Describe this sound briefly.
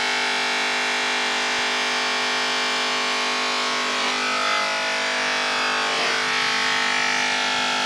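Corded electric hair clippers buzzing steadily while cutting hair on a head, the pitch dipping briefly a few times.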